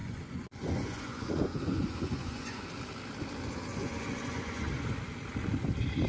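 Engines of a Kubota combine harvester and a small tracked rice-sack carrier running steadily in the paddy, with a momentary dropout just under half a second in.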